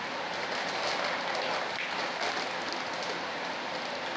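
Powdered floor-underlayment patching compound being handled and poured from a paper sack into a plastic bucket: a steady, dry hiss, with a light knock about two seconds in.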